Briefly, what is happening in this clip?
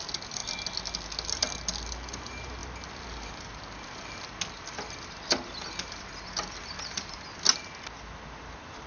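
Bicycle drivetrain turned on a workstand while the Shimano Deore XT rear derailleur is being adjusted: the chain runs over the cassette and through the derailleur, with spells of rapid metallic ticking and single sharp clicks.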